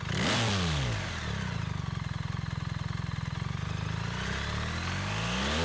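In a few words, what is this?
motorcycle engine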